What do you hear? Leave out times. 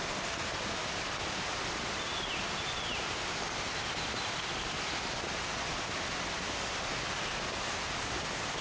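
Steady, even rush of flowing water.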